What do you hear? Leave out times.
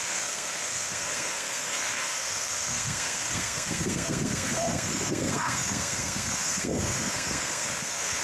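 Tall waterfall pouring into a shallow rocky pool: a steady rush of falling water.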